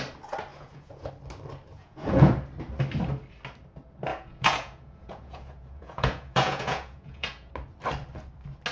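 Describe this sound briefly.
Irregular clicks, taps and rustles of hands handling a metal trading-card tin on a glass counter: the tin set down, its lid lifted off, and the wrapped pack inside taken out.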